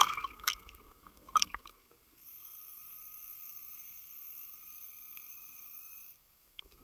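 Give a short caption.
Scuba diver breathing through a regulator underwater: a quieter steady hiss with a faint whine on each inhalation.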